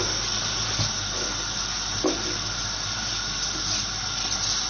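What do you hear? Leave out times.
Spiced water at a boil in an open pressure cooker on a high gas flame, a steady hiss, as soaked basmati rice is poured in from a steel vessel.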